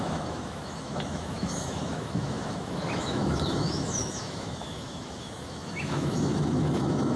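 Plastic kayak hull scraping over a dirt launch ramp as it is dragged along, the scraping getting louder over the last two seconds or so. Birds chirp a few times in the middle.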